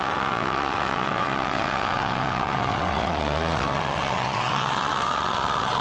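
Electric reciprocating saw cutting through the corrugated steel wall of a shipping container, running steadily and loudly.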